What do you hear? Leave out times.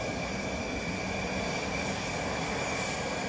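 Dassault Rafale's twin Snecma M88 turbofan engines at taxi power: a steady, high-pitched jet whine over a rushing hiss.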